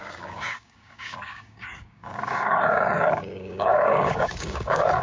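American bully dogs growling while they bite and pull on a jute bite pillow. The growling comes in three long, rough growls over the second half.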